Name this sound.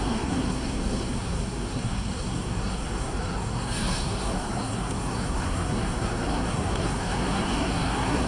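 ambience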